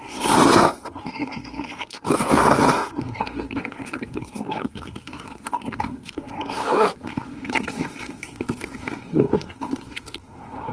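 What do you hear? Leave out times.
Close-miked eating sounds of thick, chewy ramyeon noodles in spicy broth: several loud slurps, with wet chewing and small liquid sounds in between.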